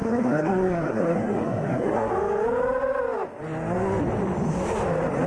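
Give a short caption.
6-inch FPV racing quadcopter's brushless motors and propellers, heard from its onboard camera. It gives a loud, steady whine that rises and falls in pitch over and over as the throttle is worked in flight, with brief drops when it is throttled back.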